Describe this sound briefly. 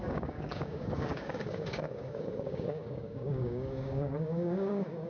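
Skoda Fabia WRC rally car's turbocharged four-cylinder engine approaching and passing close by at speed.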